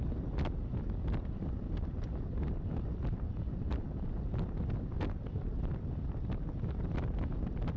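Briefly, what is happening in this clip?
Steady, loud wind buffeting the microphone of a bike-mounted camera on a road bike riding at race speed in a pack, with many scattered sharp clicks throughout.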